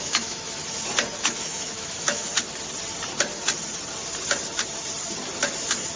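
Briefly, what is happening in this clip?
TS-800B double-sided tape applicator running: a steady mechanical whir from its belts and rollers.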